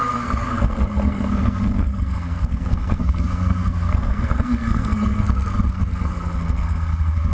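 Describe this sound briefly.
Onboard sound of a racing kart's engine at full race pace, its note repeatedly climbing under acceleration and dropping off as it lifts, over a heavy low rumble.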